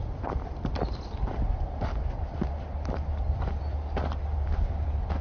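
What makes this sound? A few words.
footsteps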